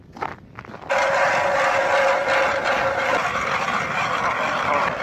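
Hand-cranked ice auger cutting into thin lake ice: a steady scraping, crunching grind that starts suddenly about a second in, after a few light knocks.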